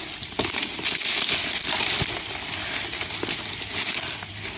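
Footsteps crunching and crackling through dry leaf litter and brushing past undergrowth, in irregular bursts.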